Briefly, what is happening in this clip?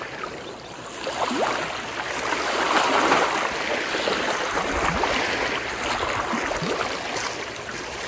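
Small Pacific waves lapping and splashing against the rocks and stones of a rocky shore.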